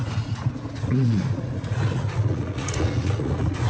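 A steady low hum, broken about a second in by one short vocal sound.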